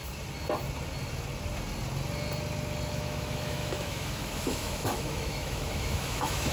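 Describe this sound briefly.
A bulldozer's diesel engine runs under load.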